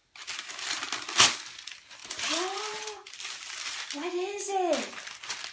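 Wrapping paper and tissue paper crinkling and tearing as a toddler unwraps a present, with one sharp snap about a second in. In the second half a young child's voice calls out twice, each call rising then falling in pitch.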